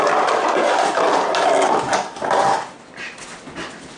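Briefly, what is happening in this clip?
Parmesan cheese container being chewed and shoved about on a hard floor by a Keeshond puppy.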